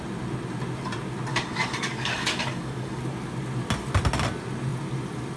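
Kitchen clatter: a run of light clicks and rattles, then a few sharper clicks with a low thump about three and a half seconds in, over a steady low hum.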